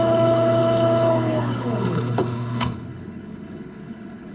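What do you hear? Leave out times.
Espresso machine pump running through a shot.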